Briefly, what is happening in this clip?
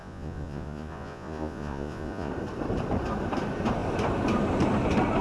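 A steam-hauled passenger train, pannier tank locomotive 1638 and its coaches, rolling slowly past close by, growing steadily louder. The wheels click rhythmically over the rail joints.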